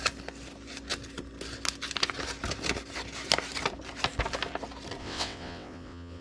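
A folded paper instruction leaflet being opened out and handled, a run of crisp rustles and crinkles that thin out near the end.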